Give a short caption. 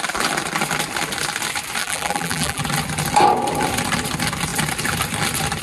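A nut driver working the screw on an air-conditioner condensing unit's run-capacitor strap: a few sharp metal clicks over a steady hiss.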